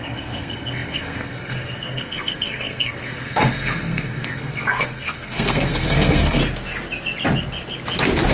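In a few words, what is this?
pigeon wings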